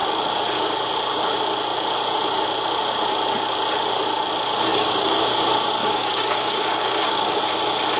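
Electric motor driving a homemade belt-driven #32 meat grinder, running steadily as cubed beef chuck is ground through the plate. A steady hum with a few steady higher tones, a little louder from about four and a half seconds in.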